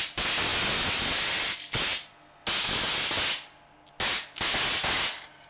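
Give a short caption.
High-voltage arcs from a rig of microwave-oven transformers burning across the wet innards of a waterlogged photocopier: loud crackling discharges in long bursts and short snaps, stopping and starting, with a low steady hum in the pauses.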